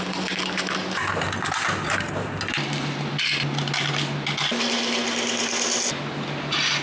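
Thin aluminium drink cans being cut with scissors and pierced and worked with metal skewers: a quick run of crinkling, clicking and scraping metal noises, with a longer scratchy stretch a little past the middle.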